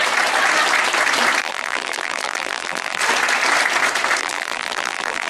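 Audience applauding, many hands clapping together at a steady pace.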